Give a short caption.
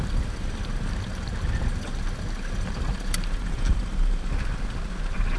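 Small aluminium boat under way: its tiller-steered motor running steadily as a low rumble, with water washing along the hull and a few light knocks against the metal.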